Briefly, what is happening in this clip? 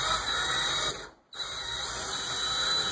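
Small power drill boring out a hole in the retract's metal rotating arm, run in bursts: a short blip.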